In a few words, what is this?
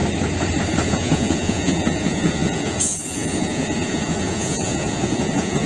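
passenger train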